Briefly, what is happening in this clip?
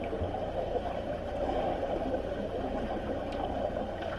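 Muffled underwater pool sound: a steady gurgling wash of water stirred by many swimmers overhead.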